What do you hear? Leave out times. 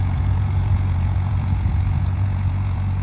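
Farmtrac 60 T20 PowerMaxx 55 HP tractor engine running steadily under load while pulling a 13-tine tiller through sandy soil. It has a strong low hum that grows slightly fainter as the tractor moves away.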